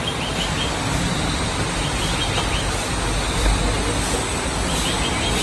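Outdoor ambience with a steady background hiss. Over it, a bird gives a short rapid high trill three times, and a faint steady high-pitched tone runs underneath.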